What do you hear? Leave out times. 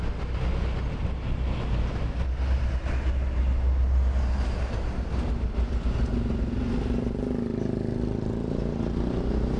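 Riding noise from an automatic scooter moving in heavy truck traffic: steady low rumble and wind noise on the handlebar-mounted microphone.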